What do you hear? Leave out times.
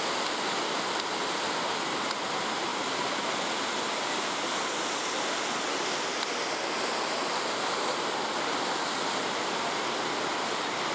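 Ocean surf breaking and washing up the beach, heard as a steady rushing noise with no separate wave crashes standing out.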